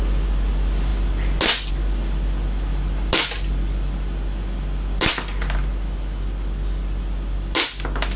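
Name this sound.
airsoft pistol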